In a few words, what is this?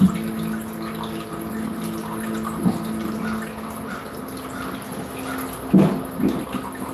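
footsteps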